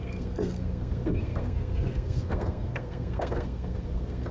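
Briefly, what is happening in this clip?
A small electric motor hums steadily and low.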